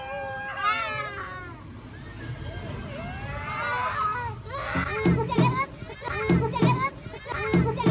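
Young children's high-pitched voices squealing and shouting while playing rough. From about five seconds in come loud short bursts, mostly in pairs.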